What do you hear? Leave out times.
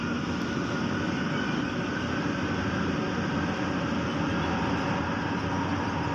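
MRT-3 light-rail train running, heard from inside the passenger car: a steady rumble of wheels on the track.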